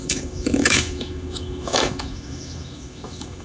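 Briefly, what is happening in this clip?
Sticks and logs being handled and set in place to build a fire reflector: irregular wooden knocks, cracks and crunching.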